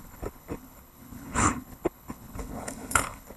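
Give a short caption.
Scattered small clicks and taps of tools and small metal parts being handled while building a coil on a vape tank's build deck, with two sharper clicks and a short brushing noise between them.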